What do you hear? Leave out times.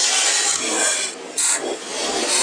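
A knife making short scraping cuts: a soft rustle.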